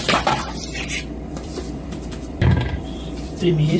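Handling knocks as risen yeast dough is turned out of a plastic mixing bowl onto a silicone baking mat: a few light knocks just after the start, then one dull thump, the loudest sound, about two-thirds of the way in.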